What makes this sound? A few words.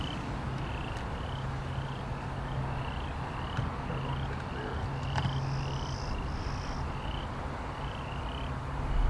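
chirping animal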